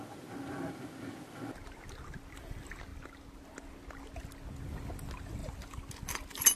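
Small waves lapping and trickling over pebbles at a lakeshore, with a faint steady hum under it. About six seconds in, louder crackling and scraping sets in.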